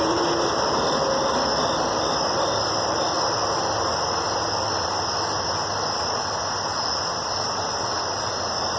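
Steady chorus of night insects, crickets, shrilling continuously over an even background hiss.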